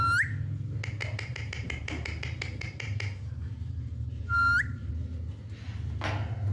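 Alexandrine parakeet giving two short whistled calls, each a held note that sweeps sharply upward at the end. Between them comes a quick run of about a dozen clicking chirps, about six a second. A brief rasp follows near the end.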